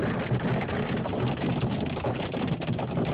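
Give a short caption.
Hail pelting a vehicle's roof and windshield, a loud, dense rattle of countless small impacts, heard from inside the cabin.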